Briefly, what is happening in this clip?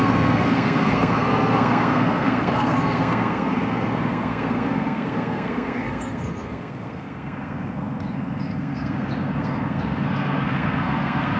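Diesel railcar hauling a train of passenger coaches, its engine running and the coach wheels rolling along the track.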